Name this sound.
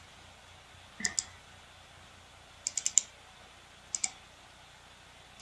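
computer mouse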